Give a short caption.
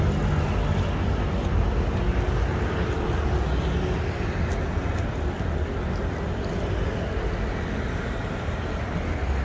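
City street traffic: cars passing, with steady road noise.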